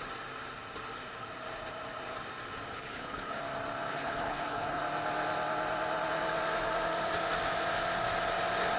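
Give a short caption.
Motorcycle engine and exhaust running under way at road speed, the pitch slowly climbing as it pulls.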